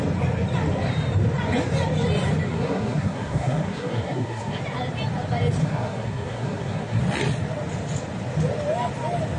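Steady low rumble of an MRT Putrajaya Line train running along elevated track, heard inside the passenger cabin, with passengers' faint chatter over it.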